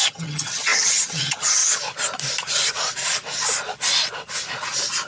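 A man blowing hard on the embers of a cooking fire: a rapid, irregular run of short breathy puffs.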